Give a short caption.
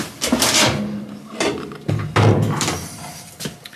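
Top panel of a Samsung top-load washer being lifted and pivoted round on the cabinet: a series of plastic-and-metal knocks and scraping.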